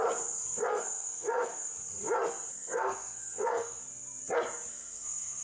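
Doberman Pinscher barking aggressively in guard mode, seven sharp barks about two-thirds of a second apart, the last one the loudest.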